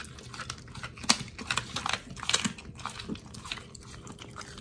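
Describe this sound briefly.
A pit bull biting and chewing a hand-held piece of raw meat.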